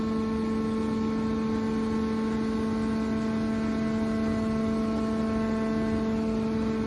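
Hydraulic power unit of a scrap-metal baler running: the electric motor and hydraulic pump give a steady, even-pitched whine with a hiss beneath it, as the hydraulic cylinders fold the baler's lid shut over the press box.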